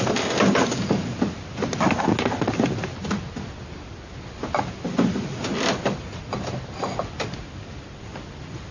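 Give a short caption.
Hand-turning a small homemade engine built from a refrigerator compressor: scattered light metallic clicks from its moving parts and valve.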